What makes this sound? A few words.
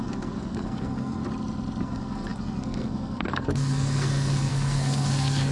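outboard motor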